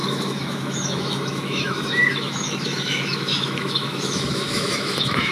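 Distant GU20 diesel-electric locomotive approaching, its engine a steady low hum and rumble, with small birds chirping and trilling over it.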